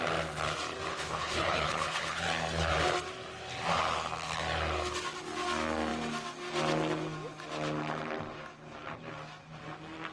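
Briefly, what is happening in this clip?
Goblin 500 RC helicopter flying 3D aerobatics: its rotor runs with a steady low beat while the higher whine glides up and down and the loudness swells and dips as it swoops and loads the blades.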